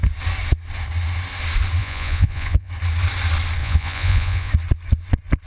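Wind buffeting a helmet-mounted GoPro on a fast mountain bike descent, a steady rush with a deep rumble. Repeated knocks and rattles from the bike jolting over the dirt track, several in quick succession about four and a half seconds in.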